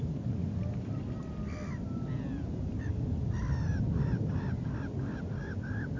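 Black-headed gulls calling: a couple of harsh single calls, then from about three and a half seconds in a run of short, evenly spaced calls at about three a second, over a steady low rumble.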